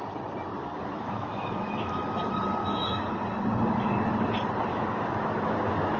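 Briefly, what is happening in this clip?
Outdoor street background noise.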